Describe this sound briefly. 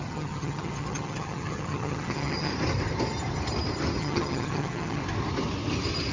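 New Holland tractor pulling a square baler through straw: the engine runs steadily under load and the baler's mechanism clatters.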